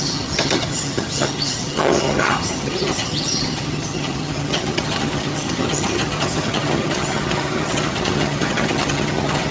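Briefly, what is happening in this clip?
Light clicks, taps and short scrapes of a screwdriver driving small screws into a heater's metal switch strip, and of hands handling the strip and its wiring, over a faint steady hum.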